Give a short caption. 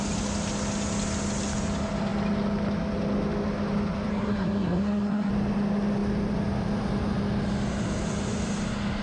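Heavy farm harvest machinery running steadily, with a loud mechanical din.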